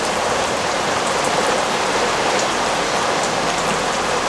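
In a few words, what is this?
rain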